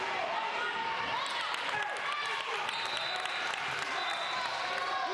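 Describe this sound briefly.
Many overlapping voices of spectators and players echoing in a gym, with a basketball bouncing on a hardwood court now and then.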